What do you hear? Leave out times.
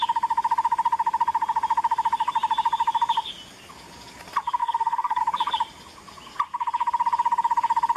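Takur bukit barbet calling.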